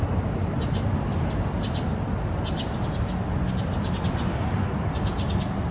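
Small birds chirping in short, quick clusters of high notes over a steady low rumble of distant traffic.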